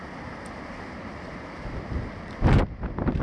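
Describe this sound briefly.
Waterfall rushing steadily, mixed with wind.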